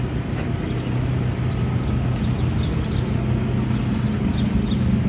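A steady low engine hum from traffic at an intersection, with short high bird chirps scattered over it.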